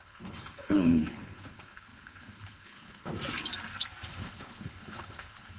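Potato pieces dropped into hot oil in an iron kadai: about three seconds in the oil breaks into a sizzling, crackling hiss that then eases to a steadier frying sizzle.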